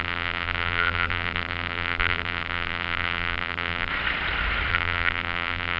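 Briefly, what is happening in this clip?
Steady rush of river water along a moving kayak's hull, with a few small splashes and drips from the paddles.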